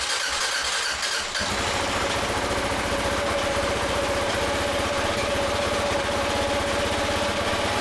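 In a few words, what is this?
motorcycle engine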